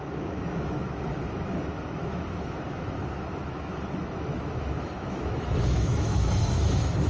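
New York City subway train running through a tunnel, heard from on board: a steady rumble and hiss of wheels on rails, growing louder about five seconds in.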